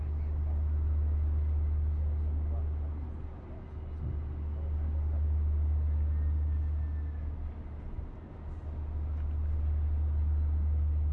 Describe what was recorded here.
On hollydays, visiting Dublin, Waiting for the "dart". Howth Direction ! Recording Gear : 2 primo EM172 + Mixpre 6 (AB), Headphones required.